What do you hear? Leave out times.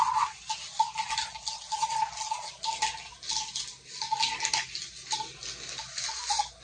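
Goldfish cracker snack bag crinkling and rustling as a hand digs into it.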